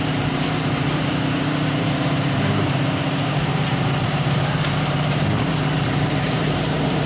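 A steady low mechanical hum, like a motor or engine running at constant speed, with a few faint clicks.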